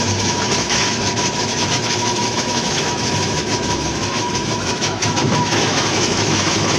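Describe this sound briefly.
Electric ice block crusher running and crushing ice: a loud, continuous rattling clatter of ice chips being ground and thrown out, with a steady whining tone through it and sharper clicks now and then.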